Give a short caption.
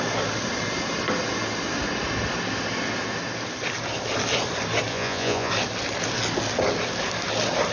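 Beaten eggs cooking in hot oil in a frying pan with a faint, steady sizzle while a wooden spatula stirs them.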